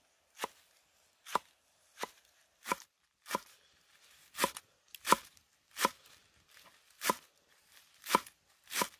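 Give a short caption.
Large kitchen knife chopping scallions on a thick round wooden chopping board.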